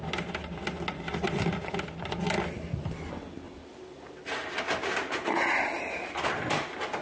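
Handling noise: scattered light clicks and taps of a thin LED light cable being pushed and rubbed against the wooden cabinet. A few louder knocks come in the second half, the loudest about three-quarters of the way through.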